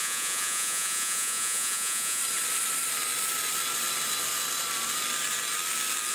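Die grinder with a long-shank carbide burr running at a steady high-pitched whine while cutting into the exhaust port wall of a big-block Chevy cylinder head. The pitch wavers slightly as the burr bites, over a hiss of grinding.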